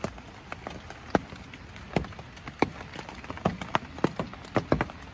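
Raindrops tapping on the fabric roof of a hunting ground blind: irregular sharp taps, several a second, over a steady soft hiss of rain.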